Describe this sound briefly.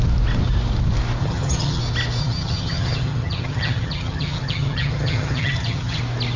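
Songbirds calling outdoors.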